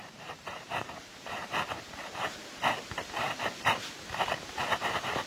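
Livescribe smartpen writing on paper: many short, irregular scratchy strokes as words are handwritten.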